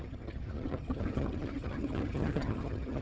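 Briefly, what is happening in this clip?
Mountain bike rolling over a rocky dirt trail: wind rushing over the camera microphone along with steady tyre noise and the constant small rattles and knocks of the bike over stones.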